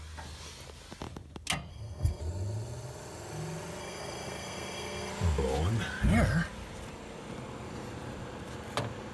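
A switch clicks sharply about one and a half seconds in, and the 1938 Plymouth's under-dash heater blower fan spins up, its hum rising in pitch and then running steady. A short hum of a voice comes a little past the middle.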